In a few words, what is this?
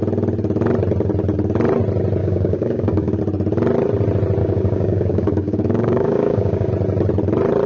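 motorcycle exhaust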